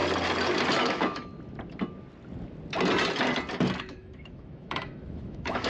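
Anchor windlass hauling in 10 mm anchor chain, running steadily and stopping about a second in. Then a 33 kg Rocna Vulcan anchor clunks and clinks against its stainless steel bow fitting in several separate metallic knocks as it is drawn up and seated.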